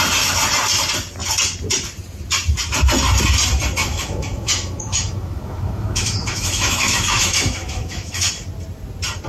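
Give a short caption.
Intermittent scratchy rustling in short patches.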